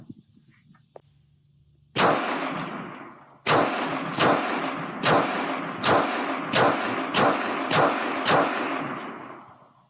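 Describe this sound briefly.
Hi-Point .45 ACP blowback pistol fired in two strings of about nine and ten shots, each shot trailing off in echo. There is a pause between the strings with a single metallic clack.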